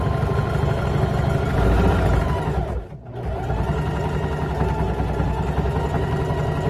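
Electric sewing machine running, stitching coiled jelly roll fabric strips together into a rug. It stops briefly a little after two and a half seconds in, then starts again.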